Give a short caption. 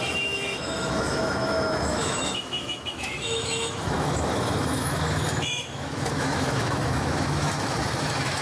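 Street traffic with vehicle horns tooting again and again. A few sharp knocks come through.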